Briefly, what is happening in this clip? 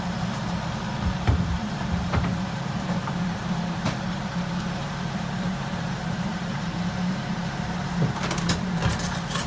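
Metal spatula and utensils clicking and tapping against a cooking pan now and then over a steady low hum.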